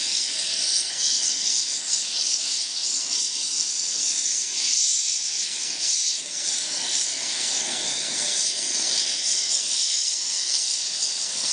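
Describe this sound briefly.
Steady hiss of a gas brazing torch flame playing on heavy-wall copper pipe during a braze repair.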